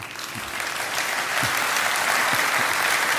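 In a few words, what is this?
applause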